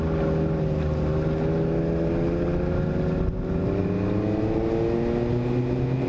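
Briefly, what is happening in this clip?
Ski-Doo snowmobile engine running as the sled travels.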